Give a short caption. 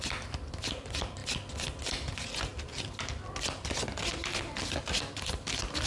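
A deck of cards being shuffled by hand.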